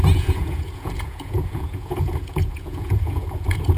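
Water sloshing and slapping against a plastic sit-on-top kayak hull as a double-bladed paddle is dipped and pulled through the water, with irregular splashes and knocks, the loudest just after the start.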